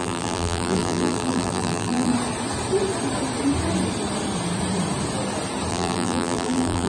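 Water fountain jets spraying and splashing into a pond: a steady, even hiss, with faint voices of people in the background.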